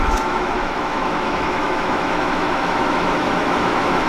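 BMW 3 Series Compact's straight-six engine running steadily through its exhaust, with no revving.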